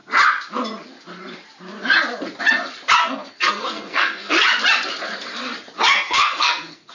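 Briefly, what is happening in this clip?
Cockapoo puppy barking.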